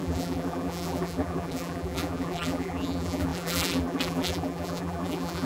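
Soft rustling and scraping of a tortilla wrap being handled and folded on a paper towel: a scatter of short scratchy sounds, one slightly louder just before three and a half seconds in, over a faint low hum.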